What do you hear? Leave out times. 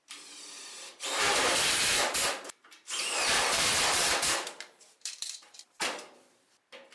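Cordless drill with a nut-runner extension driving sheet-metal screws into the flanges of a return-air drop, in about half a dozen short loud bursts with gaps between them; the work is fast-forwarded, so the sound is sped up.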